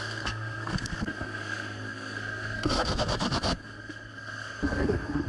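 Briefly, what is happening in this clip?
A small open boat's motor running steadily at speed, with water rushing past the hull and wind on the microphone.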